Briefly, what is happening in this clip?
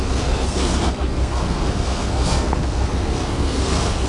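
Wind buffeting the microphone in a steady low rumble, over the wash of choppy sea water around a small boat.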